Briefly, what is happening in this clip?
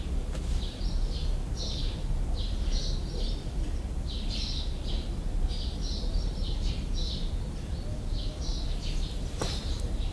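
Small birds chirping faintly and often, in quick clusters of short high calls, over a steady low background hum, with a few soft clicks.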